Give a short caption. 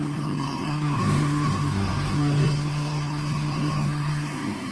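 Semi-automatic optical lens edger running, its grinding wheel shaping an eyeglass lens clamped between the spindles: a steady motor hum with grinding noise that rises and falls in loudness a few times.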